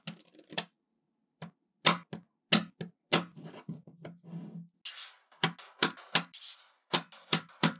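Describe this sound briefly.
Small magnetic balls clicking together as they are pressed into place by hand, in irregular sharp clicks with a few stretches of denser rattling.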